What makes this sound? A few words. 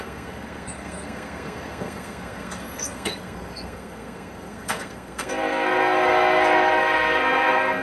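train horn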